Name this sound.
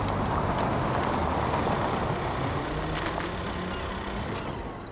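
car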